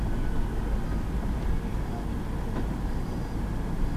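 City bus driving, heard from the driver's seat: a steady low engine and road rumble with a few faint rattles.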